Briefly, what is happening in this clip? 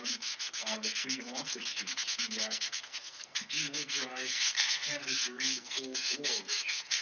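A 600-grit sanding sponge is rubbed over a hard plastic kit part in quick back-and-forth strokes, making a continuous dense scratchy rasp. The clear part is being sanded rough so that it will diffuse light.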